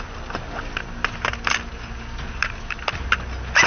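Scattered light clicks while an airsoft rifle is reloaded, then near the end a loud, rapid burst of airsoft rifle fire, about a dozen shots a second.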